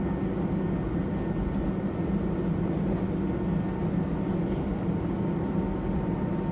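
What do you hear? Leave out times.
Steady cabin noise of an Airbus airliner taxiing on its jet engines, heard inside the cabin: a low, even rumble with a thin steady whine over it.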